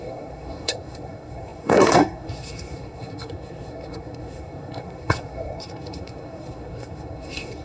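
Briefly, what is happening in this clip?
Hands opening a small cardboard box with a knife: scattered light clicks, taps and rubbing.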